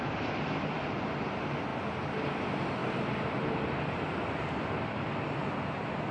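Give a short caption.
Airbus A380-841's four Rolls-Royce Trent 970 turbofans on landing: steady jet engine noise through approach, touchdown and rollout.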